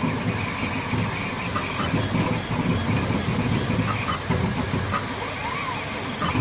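A machine running with an irregular low clatter, then a motor starts suddenly about six and a half seconds in and runs with a steady, louder low hum.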